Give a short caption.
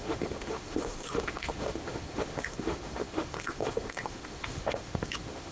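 Close-miked biting and chewing of a crispy fried mashed-potato cake.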